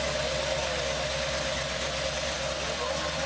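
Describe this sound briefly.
An engine idling steadily, with a constant drone and no revving.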